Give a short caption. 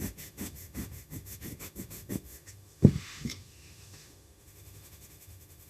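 Colour pencil scratching faintly on paper in quick back-and-forth shading strokes.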